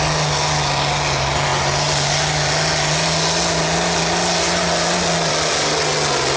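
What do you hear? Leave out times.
Turbocharged Farmall 1206 diesel pulling tractor running at full throttle under the load of a pulling sled.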